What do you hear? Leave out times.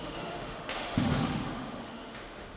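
Badminton rally.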